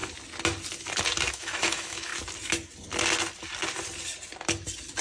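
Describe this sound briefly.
Blocks of reformed (pressed) gym chalk snapped and crushed between the hands: an irregular run of dry crunches, cracks and crumbling as pieces and powder fall into a pile of chalk dust.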